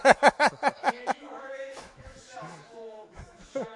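A man laughing heartily in a quick run of about seven 'ha's over the first second or so, followed by quieter muffled talk and chuckling.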